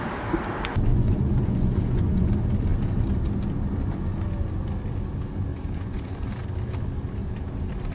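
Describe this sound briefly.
Opel Grandland GSe cabin noise on the move: a steady low rumble of the car driving.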